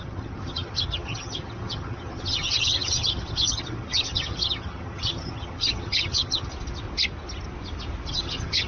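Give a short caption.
Eurasian tree sparrows chirping.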